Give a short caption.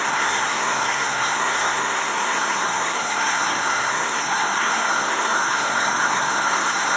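1996 Ford F-150 engine idling steadily at a slightly high idle, with a thin, steady high whine over it. This is its first run on the refitted engine computer.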